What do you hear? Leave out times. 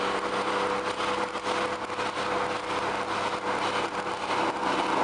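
Car engine accelerating.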